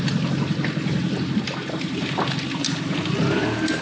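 Outboard motor of a small inflatable boat running steadily, with some wind on the microphone and a few light knocks. About three seconds in the motor's note shifts and a high whine rises and then holds steady.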